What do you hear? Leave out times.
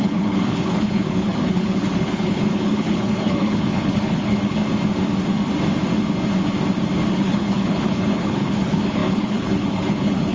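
Boeing 777-300ER's GE90-115B turbofan engines at idle thrust, heard from inside the cabin as a steady, even drone.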